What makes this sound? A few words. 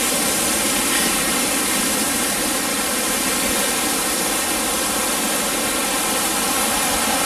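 stream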